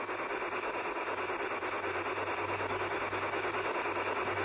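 LGB Coca-Cola G-scale steam train running on brass track, heard close up from a camera riding on the train: a steady rushing of wheels and motor with a low hum and a fast, even pulse.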